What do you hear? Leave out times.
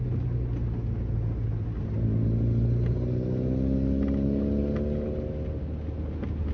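Motor vehicle engine under way over a steady low rumble. Its pitch climbs as it accelerates and drops back at each gear change, several times over, with scattered short rattles and knocks.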